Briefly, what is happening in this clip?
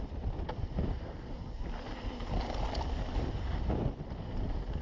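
Wind buffeting the microphone of a mountain bike rider's action camera during a fast descent on a gravel trail, over the rumble of tyres on loose gravel, with frequent short knocks and rattles as the bike goes over bumps.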